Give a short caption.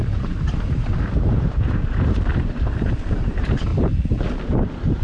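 Wind buffeting the microphone over the rumble of a mountain bike rolling on a leafy dirt trail.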